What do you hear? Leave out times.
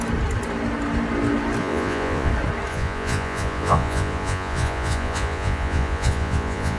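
LEGO Technic winch gears clicking irregularly as the hand-of-god knob is turned to reel in the winch string.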